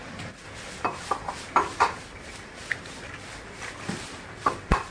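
Eggs tapped and cracked against the rim of a glass bowl: scattered light clicks and knocks, with a sharper cluster of knocks near the end.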